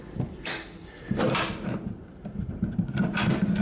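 Metal latches on a wooden observation hive being undone and the wooden top section handled: a few short clicks, knocks and scrapes of wood and metal.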